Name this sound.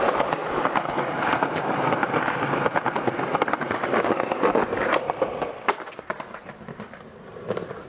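skateboard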